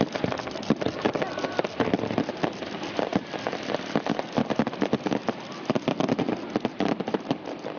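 Fireworks exploding in quick succession: a dense run of sharp bangs and crackling, many reports a second, from shells and crackling stars bursting together.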